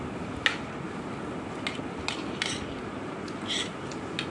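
Metal spoon clinking and scraping against a plate of pasta: about six short clinks spread out, one a little longer about four seconds in.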